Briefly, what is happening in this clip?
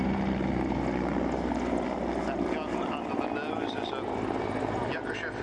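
Mil Mi-24 Hind attack helicopter flying a display pass, its main rotor beating and its twin Isotov TV3-117 turboshaft engines running.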